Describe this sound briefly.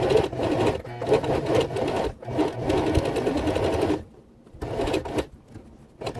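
Home sewing machine with a zipper foot stitching, in stretches.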